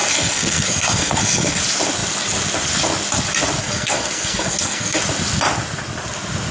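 Sliced onions sizzling in oil in a stainless steel kadai while a metal perforated spatula stirs them, scraping and knocking against the pan at irregular moments, about once or twice a second.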